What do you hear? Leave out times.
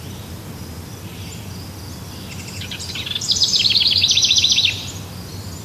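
Nature ambience.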